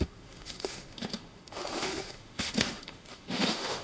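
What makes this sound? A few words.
handling noise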